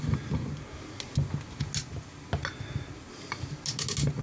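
Ratchet head of a TOLRET hand rivet nut tool being worked by hand: irregular sharp clicks, with a quick run of several clicks near the end.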